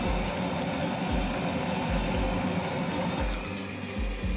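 Gas wok burner running at full flame with a loud, steady roar under a wok of boiling soup. About three and a half seconds in, the roar drops away abruptly.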